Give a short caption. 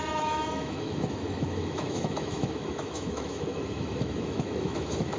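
Garib Rath express train with an electric locomotive approaching and running past at speed, its coaches' wheels rumbling steadily over the track.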